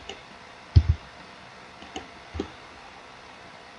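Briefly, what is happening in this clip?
Computer mouse and keyboard clicks at irregular intervals, many in quick pairs.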